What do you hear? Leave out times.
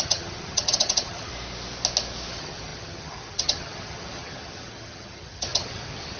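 Computer mouse button clicking, some single clicks and some quick runs of three or four in a row, over a faint steady low hum.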